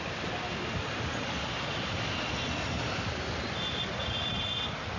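Steady low rumble of distant city traffic, with a few faint high thin tones in the second half.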